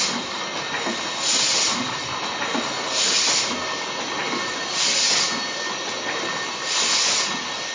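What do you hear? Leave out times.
Single-cylinder Corliss mill steam engine built by Douglas & Grant of Kirkcaldy, started on steam.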